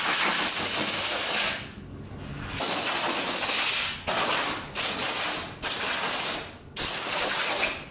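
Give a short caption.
Pressurised spray hissing in bursts, with no motor under it.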